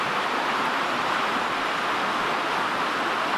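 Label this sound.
rushing water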